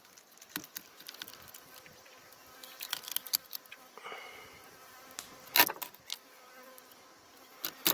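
A filleting knife working along a trout's backbone on a wooden cutting board, giving scattered soft clicks and ticks, with one sharp knock about five and a half seconds in. An insect buzzes faintly in the background.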